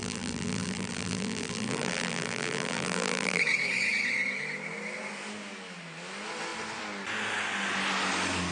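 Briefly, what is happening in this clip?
Twin-engine Peugeot 205 Mi32 accelerating hard. The engine note climbs in pitch, drops at each gear change and climbs again several times.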